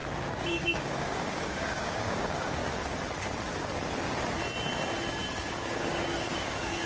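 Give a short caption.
Heavy rain pouring down, a dense steady hiss of rain hitting the road and nearby surfaces.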